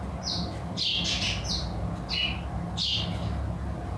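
A bird chirping: short, high chirps at uneven intervals, about six in all.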